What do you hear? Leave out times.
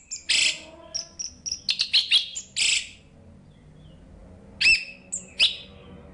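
Orange-headed thrush (anis merah) singing in a cage: loud phrases of clear gliding whistles and fast chattering trills, given in bursts with short pauses between them.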